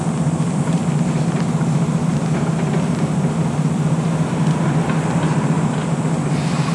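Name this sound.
bus engine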